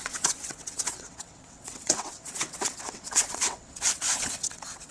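Cardboard retail box and its packaging being handled and pulled apart to get the contents out: a quick run of rustles, scrapes and light knocks, busiest from about two seconds in.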